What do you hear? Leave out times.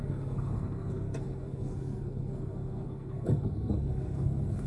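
Maruti Suzuki Swift Dzire's petrol engine running with a steady hum, heard from inside the cabin as the automatic creeps forward in drive.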